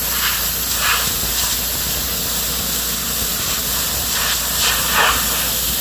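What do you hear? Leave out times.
Pressure washer jet hissing steadily as it sprays the sheet-metal side shield of a John Deere B tractor, blasting off paint loosened by electrolysis. The sound brightens briefly now and then as the jet sweeps across the metal.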